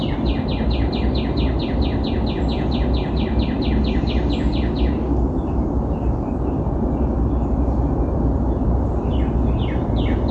Soundscapes > Nature
A northern cardinal sings amongst other birds.